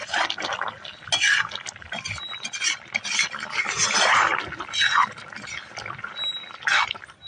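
A metal slotted spoon stirring thick mutton curry in a metal pan: irregular wet sloshes with scrapes and clinks of metal against the pan.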